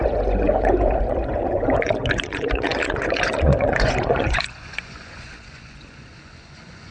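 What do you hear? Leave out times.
Muffled rushing and gurgling sea water, heard from a camera held underwater, with scattered sharp knocks and splashes.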